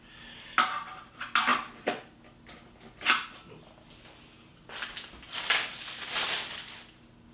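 Hard plastic parts being handled during assembly: a few sharp clicks and knocks in the first three and a half seconds, then a longer stretch of rustling and scraping about five to seven seconds in.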